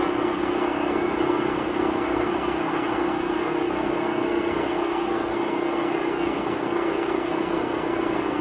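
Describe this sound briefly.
Honda Super Cub 50's air-cooled 49 cc four-stroke single-cylinder engine and exhaust under way.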